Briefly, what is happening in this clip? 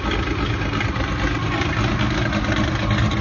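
A twin-engined, turbocharged VW Golf drag car idling loudly and steadily, a deep rumble that neither revs nor changes much.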